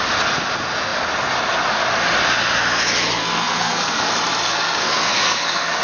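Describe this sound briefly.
Traffic on a wet road: a steady hiss of tyres on water that swells each time a car goes by.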